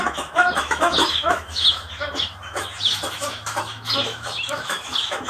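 Fowl clucking in short, quick calls, several a second, with a few sharp taps mixed in.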